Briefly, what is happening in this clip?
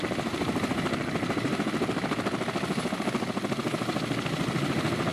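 Kamov Ka-32 coaxial helicopter running steadily on the ground, its twin turboshaft engines and two counter-rotating rotors turning, with a rapid even rotor chop over the engine noise and a thin high whine.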